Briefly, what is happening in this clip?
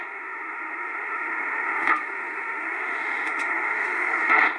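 Kenwood TS-450S transceiver's receiver hissing with band static through its speaker. The noise jumps louder and drops away several times as the rear antenna connector is pressed with a screwdriver, with a few faint clicks. The signal cutting in and out is the sign of a bad antenna connector or a broken wire going to it.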